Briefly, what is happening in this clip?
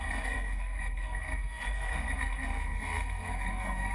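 Side-by-side UTV driving fast over a dirt trail: a steady engine drone with a deep rumble underneath.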